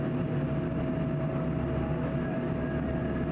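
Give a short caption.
Industrial machinery of a slurry dump station running steadily as its tipping bin is lowered and raised: a loud, even hum with a constant whine and a pulsing low rumble.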